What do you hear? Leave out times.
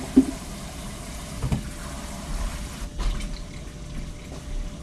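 Kitchen tap running into a sink while things are washed, with a few sharp knocks and clatters against the sink and counter.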